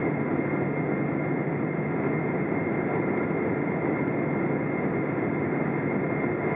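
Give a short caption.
Cabin noise of a Boeing 777-200 on final approach, heard beside its GE90 turbofan: a steady rush of engine and airflow, with a few steady high whining tones from the engine.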